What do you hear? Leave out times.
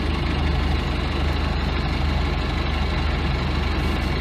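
Sailing yacht's engine running steadily as the boat motors along, a constant low drone with a fine, even pulse.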